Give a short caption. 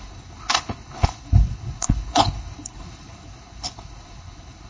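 Glossy red jelly slime being poked by fingertips, giving a string of sharp, irregular popping clicks as trapped air pockets burst, some in quick pairs.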